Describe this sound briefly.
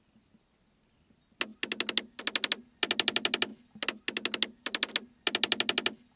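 Long bamboo poles clattering and knocking together as they are handled.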